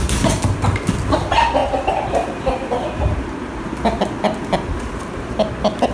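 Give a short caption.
Rooster squawking and clucking as it is grabbed and picked up.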